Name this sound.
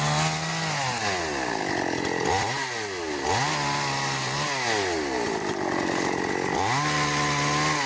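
chainsaw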